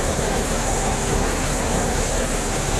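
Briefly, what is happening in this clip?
New Vishwakarma cutter thresher running steadily while threshing ajwain (carom seed), giving a constant machine hum with an engine drone under it and the sound shifting abruptly a couple of times.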